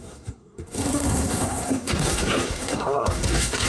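Cardboard shipping box being unpacked by hand: packing tape slit, then flaps and plastic wrapping rustling and crackling, with a heavy thump about three and a half seconds in.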